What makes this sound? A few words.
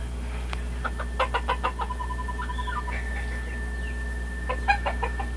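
chicken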